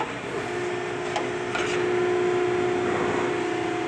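Multimeter continuity beeper sounding one steady low tone, starting about half a second in, as the probes bridge the safety relay's S11–S12 terminals: the contact is closed. A few light clicks of the probes come in the first two seconds.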